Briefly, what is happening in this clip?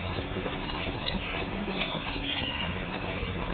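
Cat chewing on a rabbit carcass: soft, irregular clicks and crunches. Small birds chirp now and then in the background over a steady hiss and faint hum.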